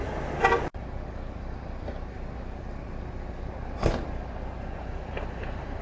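Outdoor street ambience picked up by a security camera's microphone: a steady hiss of background noise, a short pitched toot about half a second in, then one sharp thump about four seconds in.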